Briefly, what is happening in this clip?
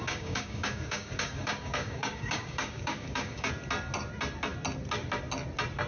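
Two flat steel spatula-blades chopping kata-kat on a large flat iron griddle (tawa).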